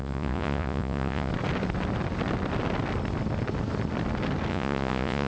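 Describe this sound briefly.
DJI F450 quadcopter's motors and propellers hovering, a steady hum of several even tones.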